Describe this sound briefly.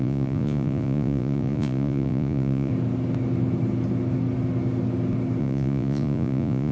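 Steady machine hum, like a fan or air handler running, with a few faint light clicks at wide intervals.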